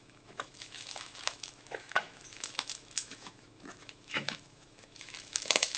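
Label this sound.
slime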